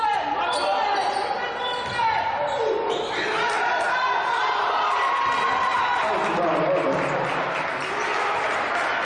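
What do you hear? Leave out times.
Basketball being dribbled on a hardwood gym floor during play, with players and spectators calling out and the sound echoing around a large gymnasium.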